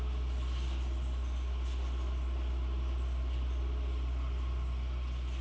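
A steady, loud low hum of running machinery, with a faint hiss above it.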